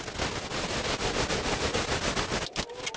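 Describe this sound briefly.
Paint roller on an extension pole rolling wet sealer over a textured drywall ceiling.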